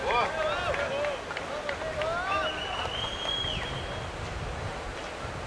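Several voices shouting and calling across a rugby pitch, short overlapping shouts in the first half and one long, high held call about two and a half seconds in, over a low steady rumble of wind on the microphone.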